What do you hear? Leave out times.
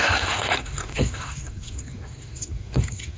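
Plastic bag crinkling and rustling as wet cement is scooped out of it by hand and pressed on.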